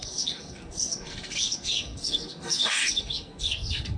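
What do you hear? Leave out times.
Small feeder birds chirping rapidly and continuously, several at once.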